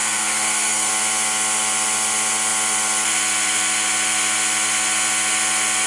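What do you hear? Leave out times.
Sandblaster in a blast cabinet: a steady hiss of compressed air and abrasive from the ceramic nozzle, blasting rust and old paint off a steel stove fuel tank, over a constant machine hum.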